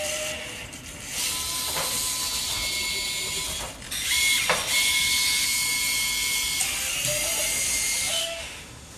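Robotic manipulator arm's joint drives running with a steady whine and hiss as the arm lowers a connector, releases it and lifts away. Sharp clicks come about one and a half seconds in and again near four and a half seconds in. The sound cuts off abruptly near the end.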